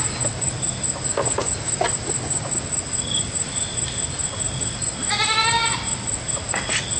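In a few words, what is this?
ladder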